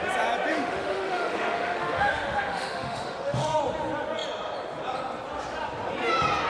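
Basketball dribbled on a hardwood gym floor, the bounces ringing in a large hall over the talk and calls of a packed crowd of spectators.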